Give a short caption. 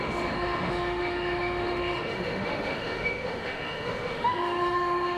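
O-scale model steam locomotive's onboard sound system blowing its steam whistle as the train runs past.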